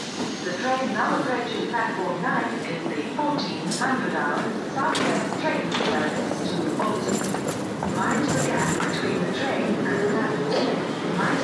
London Borough of Wandsworth, Greater London, UK - Clapham Junction Station
Waiting for the South West Train to Weymouth.
13 March 2015